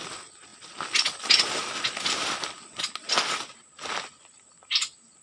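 Irregular rustling and crackling in dry leaves and brush, loudest in the middle of the stretch, as someone moves in to the hanging trap cage. A faint steady high tone runs behind it.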